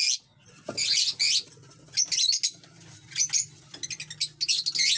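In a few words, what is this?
lovebird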